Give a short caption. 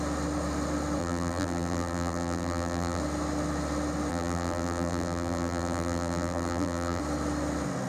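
Scat Trak 1700C skid steer's Perkins four-cylinder diesel engine running at a steady speed.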